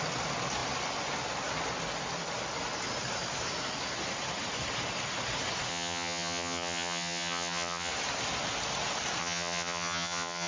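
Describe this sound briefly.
Several vintage O-gauge tinplate toy trains running at once: a steady rumble of metal wheels on metal track with an even electric motor hum underneath.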